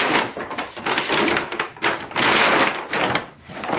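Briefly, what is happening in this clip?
Paper shopping bags crinkling, rustling and tearing as a beagle grabs them in his mouth and paws at them.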